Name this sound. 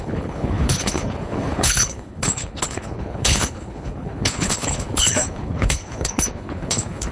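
cracks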